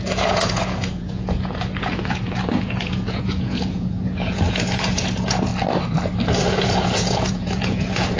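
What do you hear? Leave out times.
Dog eating dry kibble from a stainless steel bowl: a quick, steady run of crunching, with a few sharper clinks against the metal bowl.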